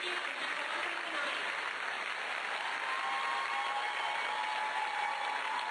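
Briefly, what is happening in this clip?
A large audience giving a standing ovation: dense, steady applause that keeps going without a break.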